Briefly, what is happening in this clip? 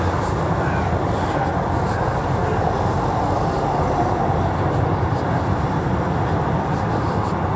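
Steady busy-street noise, mostly road traffic, with no single event standing out.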